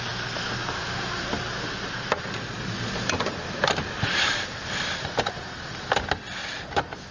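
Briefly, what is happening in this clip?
Plastic rice paddle scraping and tapping as cooked rice is spread onto the hot plates of an electric nurungji press.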